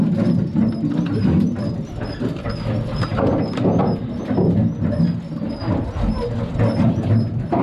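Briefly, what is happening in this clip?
Busy deck noise on an anchored fishing boat.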